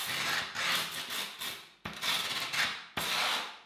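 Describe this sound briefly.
Mob griptape on a wooden skateboard deck being worked by hand.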